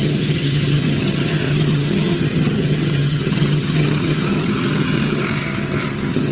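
Several small off-road motorcycles running together at close range, their engines overlapping and rising and falling in pitch as they ride past.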